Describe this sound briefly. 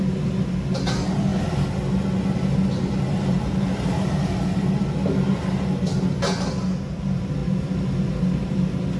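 Gas wok burner running with a steady low rumble under a carbon-steel wok.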